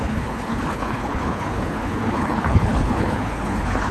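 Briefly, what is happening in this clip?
City street traffic noise.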